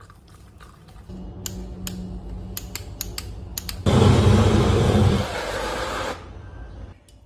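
Portable personal blender running for about two seconds, blending banana, milk and protein powder into a shake. It is preceded by a few sharp clicks, and its whirring stops suddenly about a second before the end.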